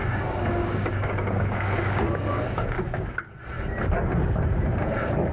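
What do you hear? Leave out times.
Running noise inside a JR East 205-series 3100-subseries electric train's motor car, with MT61 DC traction motors: steady wheel-on-rail rumble and a low hum.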